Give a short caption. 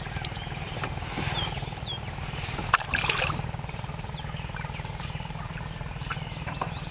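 Open-air ambience in a small wooden fishing canoe.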